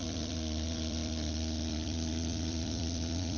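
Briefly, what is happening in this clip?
Pneumatic needle scaler running steadily, its needles hammering against a steam engine's crankshaft counterweight to knock off old paint and scale. It makes a loud, even rattle.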